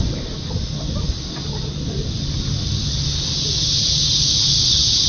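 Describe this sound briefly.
Cicadas buzzing.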